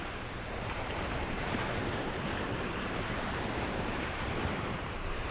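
Small sea waves washing onto a sandy beach, mixed with wind buffeting the microphone: a steady, loud rushing noise with a low rumble.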